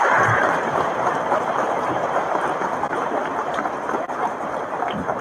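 Audience applause, loud at first, dying away about half a second in to scattered clapping and a low crowd rustle.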